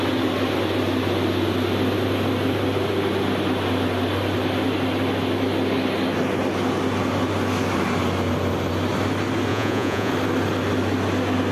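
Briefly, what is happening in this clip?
Plasser & Theurer Unimat split-head track tamping machine running: a loud, steady mechanical noise with a low hum underneath.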